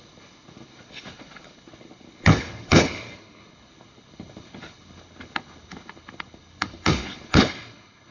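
Hammer driving small tacks into a wooden planking patch on a canoe hull. Two sharp blows about half a second apart, then a few seconds later a light tap and two more hard blows, with faint small clicks in between.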